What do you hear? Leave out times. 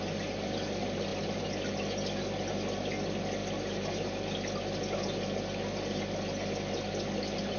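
Aquarium water trickling steadily, as from a running filter, over a low steady hum.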